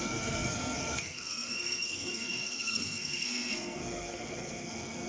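Electric halving machine (fish belly and chicken feet cutter) running with a steady high-pitched whine, which shifts in tone about a second in and drops to a quieter hum about three and a half seconds in.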